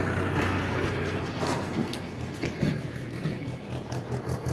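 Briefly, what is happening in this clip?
Diesel farm tractors pulling trolleys driving past.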